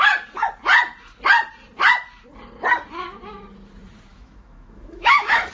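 Dog barking: about five sharp barks roughly half a second apart, a short pause, then a rapid flurry of barks near the end.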